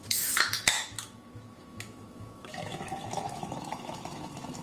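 A small can cracked open with a brief loud hiss and clatter, a click, then liquid from the can pouring steadily into a metal tumbler from a little before the three-second mark.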